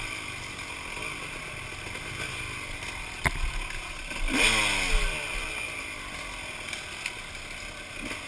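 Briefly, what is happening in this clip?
Dirt bike engine heard from the rider's helmet, its pitch rising and falling again and again as the throttle is worked over rough trail.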